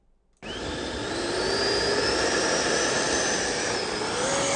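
3D-printed Yak-15 RC jet's electric ducted fan starts about half a second in and spools up: a steady rush of air with a whine that climbs in pitch as the throttle is opened.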